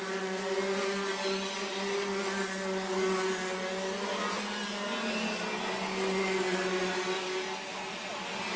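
Several racing kart engines running at high revs as karts go through a corner, their buzzing notes overlapping and rising and falling slightly in pitch.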